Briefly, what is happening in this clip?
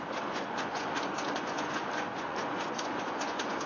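Hooves of two harness-racing trotters striking wet tarmac at a fast trot: a quick, steady run of clicks over the road and wind noise of the moving camera vehicle.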